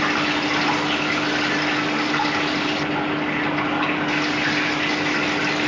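Steady rush of circulating water in a large aquarium, with a steady low hum underneath.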